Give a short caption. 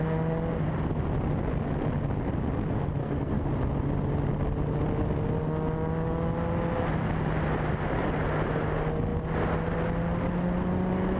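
Motorcycle engine accelerating along the road, its pitch rising several times and dropping back as it shifts up, over steady wind and road noise.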